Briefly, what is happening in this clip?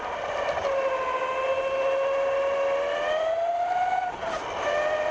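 Electric RC truggy driving flat out.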